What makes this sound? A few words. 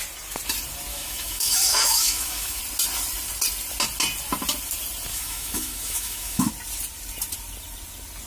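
spatula in pan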